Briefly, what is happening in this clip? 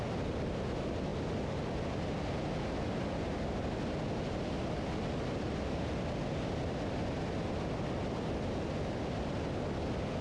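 Steady rushing roar of airflow and engine drone from a single-engine light aircraft in cruise flight, picked up by a camera mounted on the outside of the airframe. It does not change.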